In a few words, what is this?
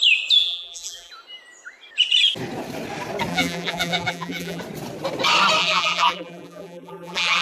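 birds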